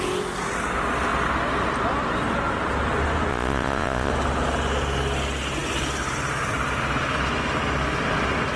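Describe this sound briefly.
Continuous highway traffic noise of vehicles going by. A steady low engine hum comes and goes, as from a vehicle idling close by.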